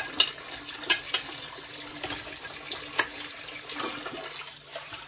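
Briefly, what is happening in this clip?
Dishes being washed by hand in a sink: tap water running and splashing, with ceramic plates and utensils clinking against each other and the sink. The clinks come in clusters, several times over.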